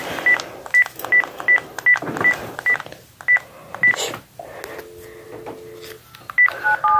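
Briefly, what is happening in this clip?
Cordless phone handset: about eleven single high key beeps at an even pace.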